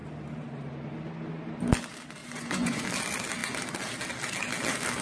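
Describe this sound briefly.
Electric arc welding on the steel billet.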